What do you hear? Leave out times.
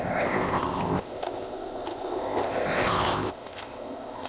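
Mountain bikes descending a dirt and gravel track, their tyres rolling and crunching on the loose surface. The sound swells as each rider comes near and cuts off suddenly a few times.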